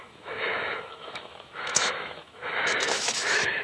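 A person breathing close to the microphone: a few noisy breaths, each about half a second to a second long, with short gaps between.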